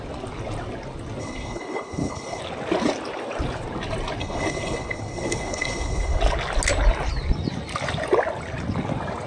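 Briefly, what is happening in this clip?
Seawater lapping and sloshing among concrete tetrapod breakwater blocks.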